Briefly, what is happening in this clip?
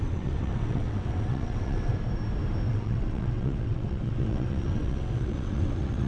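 Seaplane's engine and propeller running steadily with a loud, deep drone.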